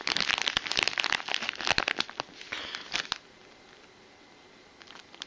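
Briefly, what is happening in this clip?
Clear plastic bag of soft plastic fishing lures crinkling as it is handled.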